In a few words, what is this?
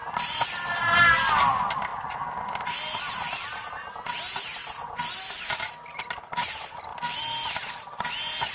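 power drill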